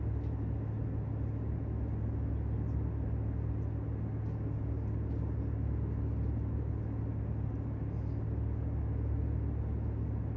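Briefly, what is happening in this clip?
Airbus A320 cabin noise in flight.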